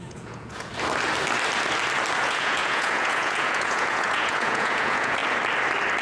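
Audience applauding, starting suddenly about half a second in and holding steady as dense clapping.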